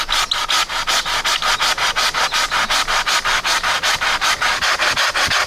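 Hand saw cutting through a green willow shoot, in quick, even back-and-forth strokes about four or five a second.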